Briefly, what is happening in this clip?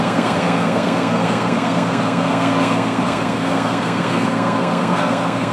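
A steady engine drone holding a few low pitches.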